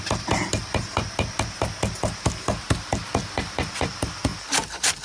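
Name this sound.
knife chopping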